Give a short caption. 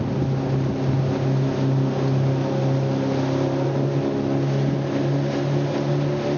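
Engine of an inflatable rescue boat running at speed, with a steady note over the rush of water and wind.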